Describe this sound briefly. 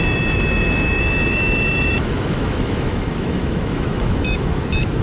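Wind buffeting the microphone in paraglider flight, with a variometer beeping over it.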